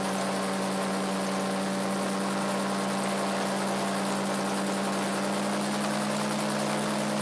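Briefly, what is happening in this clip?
RAF 2000 gyroplane's engine and pusher propeller running steadily in flight.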